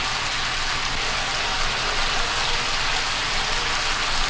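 Chicken thighs sizzling steadily as they brown in hot fat in a frying pan.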